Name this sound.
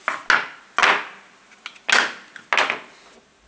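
water tap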